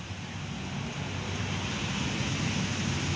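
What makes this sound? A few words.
car horn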